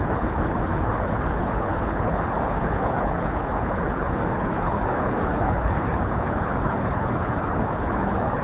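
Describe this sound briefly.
Steady wind noise on the microphone of a crashed quadcopter's onboard camera lying in grass: an even, unpitched rushing that does not change.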